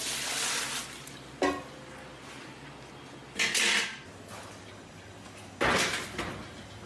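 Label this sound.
cooking pot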